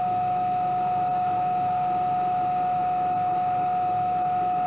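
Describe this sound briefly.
CNC-converted South Bend lathe running under flowing coolant, with a steady high whine from its drive over the hiss of the coolant spray.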